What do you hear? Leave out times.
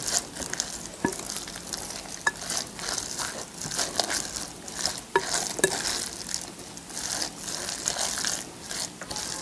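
A plastic spoon stirring and mashing rice in a glass bowl: a steady run of quick scrapes against the glass, with the sticky rice squelching and sharper clicks here and there.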